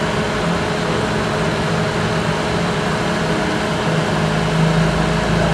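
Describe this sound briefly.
A power amplifier's cooling fan spinning up at switch-on.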